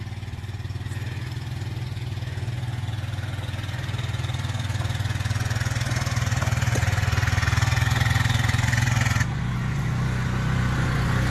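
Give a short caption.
ATV engine running steadily as it tows a loaded steel utility cart up a dirt trail.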